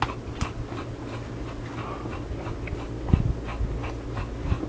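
Plastic Blu-ray cases being handled off camera, with a soft knock about three seconds in, over faint, quick, evenly spaced ticks.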